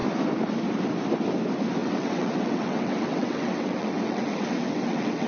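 Sea surf breaking and washing over a flat rock shore: a steady rushing noise that does not let up.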